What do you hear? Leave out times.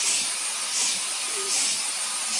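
Cordless handheld vacuum cleaner running steadily, its brush nozzle drawn over a cat's fur.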